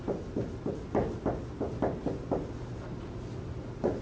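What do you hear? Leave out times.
Marker writing on a whiteboard: a run of short, quick strokes.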